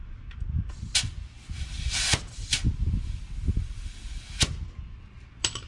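Hand work on a dirt bike at its rear wheel: several sharp clicks and knocks over a rushing hiss that starts about half a second in and cuts off near the end. A double click follows just before the end. The engine is not running.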